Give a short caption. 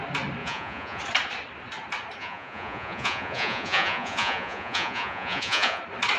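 Wooden carrom pieces clicking: the striker flicked into the coins, and coins knocking against each other and the board's frame. The clicks are sharp and come at irregular intervals, several close together in places.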